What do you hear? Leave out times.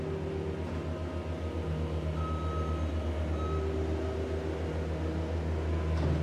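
New Holland L218 skid steer's diesel engine running steadily while it works the shed floor. A few short, high beeps sound over it.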